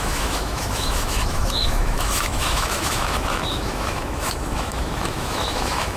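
Soft paper rustling and rubbing as hands twist and squeeze a toilet paper roll to work out its cardboard core, with a few small clicks.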